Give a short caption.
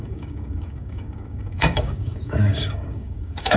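Scattered metallic clicks and knocks of a box-end wrench working a tight 17 mm hex filler plug on a VW Beetle transmission case, over a steady low hum.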